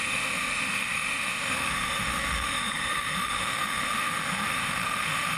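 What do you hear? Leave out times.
Onboard sound of a CompARF Flash RC jet in flight: the small jet turbine's steady high whine over a rush of air past the camera, the pitch of the whine dipping and rising slightly a couple of times.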